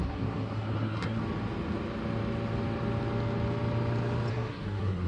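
Honda car's engine running steadily at a cruise, heard from inside the car, with a faint click about a second in.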